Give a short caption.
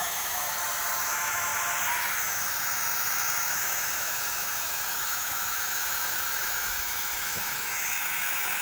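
Tall water jets of an illuminated show fountain hissing and spraying steadily.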